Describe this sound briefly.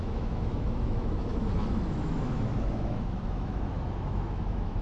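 Road traffic on a city street: a steady mix of engines and tyre noise.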